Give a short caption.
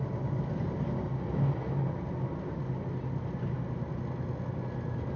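Detroit Diesel Series 60 engine of an MCI D4000 coach heard from on board, running under way.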